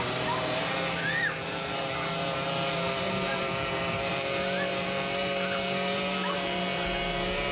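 Coin-operated novelty chair ride running, with a loud, steady electric buzz and drone of several held tones. Short high squeals from the rider rise and fall over it a few times.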